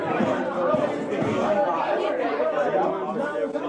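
Many students talking at once in a classroom: a steady, overlapping chatter of voices with no single speaker standing out.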